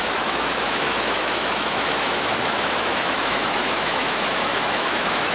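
Stream water rushing steadily down narrow rock chutes and small cascades, a constant even roar of falling water.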